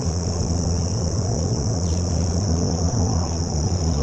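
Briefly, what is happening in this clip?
Steady, unbroken high-pitched chorus of singing insects, over a low background rumble.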